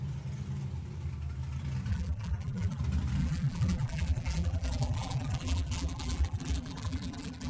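Car engine running at a loud, uneven idle, swelling a little about halfway through. The engine was freshly rebuilt, with the heads off and the cam put back in.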